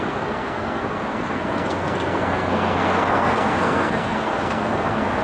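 Pair of GE AC44C6M diesel-electric locomotives approaching at the head of an intermodal freight train, their engines running with a low steady drone. The drone grows louder about one and a half seconds in, and a surge of wheel and rail noise is loudest about halfway through.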